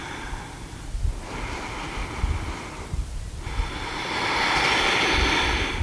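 A woman breathing slowly and deeply close to the microphone: long, airy breaths in and out with short pauses between, the loudest from about three and a half to five and a half seconds in. Low gusts of wind rumble on the microphone.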